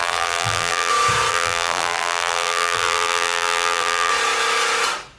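Small electric motor of a cordless red floor sweeper running at a steady pitch for about five and a half seconds, with a few light knocks, then switched off abruptly.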